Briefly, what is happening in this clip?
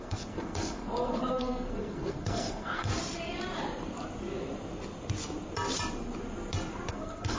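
A metal spoon clinking and scraping against a stainless steel bowl while someone eats yogurt, in irregular, scattered clinks.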